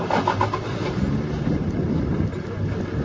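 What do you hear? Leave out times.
Safari vehicle's engine running steadily.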